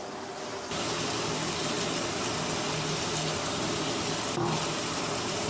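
Diced chicken sautéing in a frying pan, an even sizzle that starts about a second in, with one sharp knock about four and a half seconds in.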